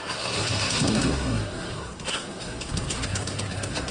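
Citroën CX car engine running just after being started, louder for a moment about a second in and then settling to a steady run with a fine rapid ticking.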